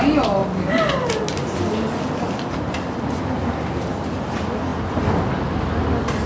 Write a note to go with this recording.
Paisagem Sonora de um prédio da rua Joaquim Nabuco na cidade de Fortaleza. Gravação do filme "O que tem na caixa?" de Angélica Emília. Soundscape - Building on the Joaquim Nabuco Street in Fortaleza.